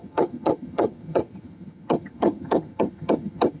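Stylus tip tapping on a tablet's glass screen with each pen stroke of handwriting: a quick, uneven run of sharp taps, about four a second, with a short pause about one and a half seconds in.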